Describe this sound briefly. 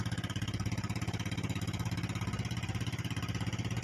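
Fishing boat's engine running steadily with the boat underway, a constant low drone with wind and water hiss over it.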